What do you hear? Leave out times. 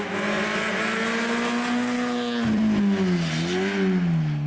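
Peugeot 106 rally car's four-cylinder engine revving hard through a cone slalom, its pitch rising and dropping again and again as the driver lifts, brakes and accelerates between the cones. The sound jumps abruptly in loudness a few times as the recording cuts between shots.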